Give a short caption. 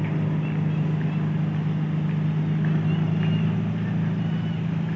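ZCU-20 diesel-electric locomotive working under power after being notched up.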